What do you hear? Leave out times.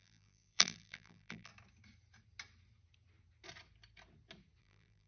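Irregular metal clicks, taps and knocks as a clevis pin with its plastic IGUS bushing is worked through a bed actuator's steel mounting bracket and the actuator end is handled.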